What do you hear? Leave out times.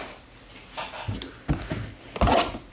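Plastic wrapping on a trading card box crinkling and tearing as it is unwrapped by hand, an irregular run of crackles and rustles.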